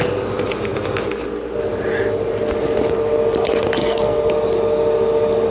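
Light clicks and taps from a plastic toy airliner model being handled and moved over a tabletop, with a louder cluster about three and a half seconds in, over a faint steady hum.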